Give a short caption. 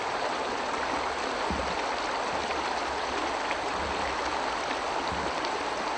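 A river flowing steadily over stones, a constant rush of water.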